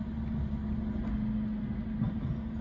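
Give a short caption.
Dennis Eagle refuse collection lorry running stationary with a steady low hum and rumble, while bins are emptied at the rear. Occasional short knocks and clunks sound over it.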